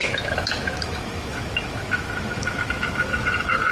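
Chili oil being poured through a metal funnel into a glass bottle: a few small drips and clinks at first, then a faint, steady trickle with a thin ringing tone.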